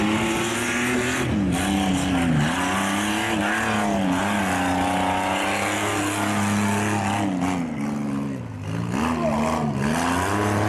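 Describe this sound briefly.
Lifted mud truck's engine at full throttle as it races down a dirt track, its revs rising and dropping several times as the throttle is worked.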